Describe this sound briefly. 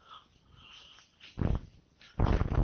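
A whiteboard being wiped with a duster.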